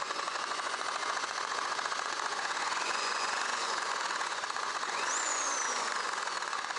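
Electric motor of a Harbor Freight corded reciprocating saw running steadily with its gear head opened up, a fast whirring with a light knocking in it. The knocking is, by the owner's guess, possibly just from the head being torn apart; the motor itself is still good. Its high whine briefly rises and falls about five seconds in.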